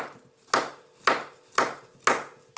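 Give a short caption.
Kitchen knife slicing a banana into rounds, each cut ending in a sharp knock on the surface beneath.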